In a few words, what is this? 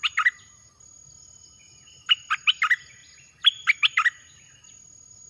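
bulbul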